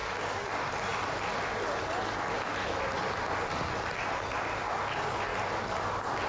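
Audience applauding steadily, with a few voices among the clapping.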